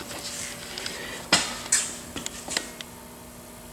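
Light metallic clicks and clinks of hand tools being handled, a handful of them in the first three seconds, the sharpest about halfway through, over a faint steady hum.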